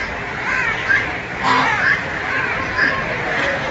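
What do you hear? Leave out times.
Birds calling over and over: many short, high calls following one another in quick succession.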